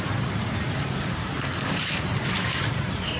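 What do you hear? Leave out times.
Steady low rumble of street traffic.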